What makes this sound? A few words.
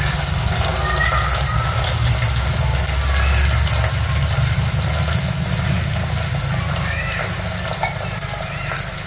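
frying food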